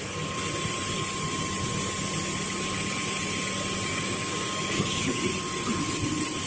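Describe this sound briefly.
Automatic V-fold facial tissue production line running: steady machine noise with a thin steady whine.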